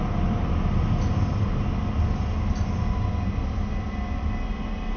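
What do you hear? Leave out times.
Steady rumble of a Stadtbahn light-rail car heard from inside as it runs through a tunnel, with wheel and running-gear noise and a faint steady whine.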